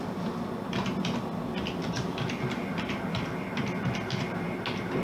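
Typing on a computer keyboard: about a dozen faint key clicks at a steady pace, starting about half a second in, as a short command is entered.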